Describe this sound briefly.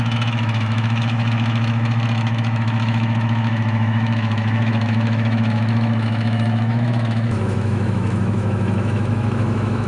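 Bradley fighting vehicle's V8 diesel engine running steadily as the vehicle drives, a constant deep hum.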